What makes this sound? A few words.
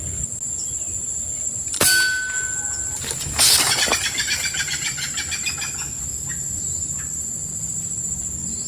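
air rifle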